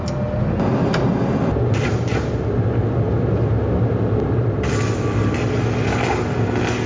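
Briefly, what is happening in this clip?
A large welding-power generator is started on its key and runs with a steady engine rumble.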